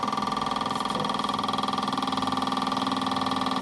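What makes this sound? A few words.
model steam engine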